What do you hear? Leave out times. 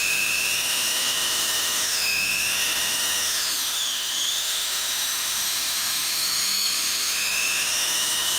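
Electric drill running with a small bit, boring out the rubber insulation left inside a charger cable's strain-relief junction. Its motor whine is steady but dips briefly in pitch again and again as the bit bites into the material.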